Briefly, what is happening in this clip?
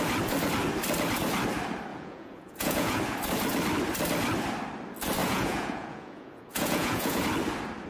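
M240B 7.62 mm belt-fed machine gun firing short bursts, each with a long echoing tail.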